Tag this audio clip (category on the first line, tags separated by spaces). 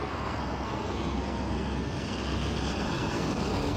Sound effects > Vehicles
car road tire